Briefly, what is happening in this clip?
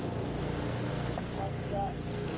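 Eastonmade hydraulic wood splitter's engine running steadily under load while the ram drives logs through the splitting wedge. The wood cracks sharply several times as it splits, and the split pieces clatter onto the pile.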